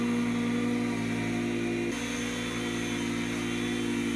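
Scag V-Ride II stand-on mower's engine running steadily while mowing, with a sudden small change in its sound about two seconds in.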